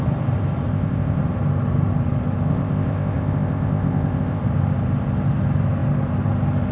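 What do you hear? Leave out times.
Steady low drone of the inland cargo ship Aquarant's diesel engine as it passes, holding one even hum throughout, with a few faint clicks.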